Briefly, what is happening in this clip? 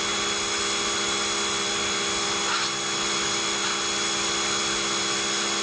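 Pressure washer running steadily while spraying, with a constant motor hum and hiss.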